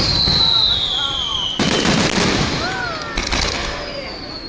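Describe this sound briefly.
Aerial firework shells bursting overhead.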